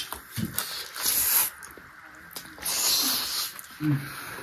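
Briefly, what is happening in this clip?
Close-miked eating of chicken feet.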